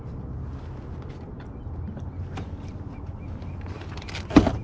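Handling noise on a fishing kayak while a fish is fought on rod and reel: a steady low rumble with faint scattered clicks, and one loud knock about four and a half seconds in.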